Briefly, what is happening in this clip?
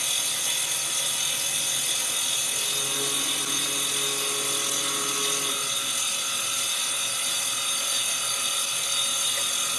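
CNC wood lathe's motor-driven circular saw blade cutting a spinning wooden baseball bat blank on a 3 mm-deep pass. It makes a steady, loud, high cutting whine mixed with the spray of wood chips.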